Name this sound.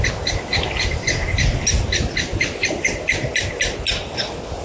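bird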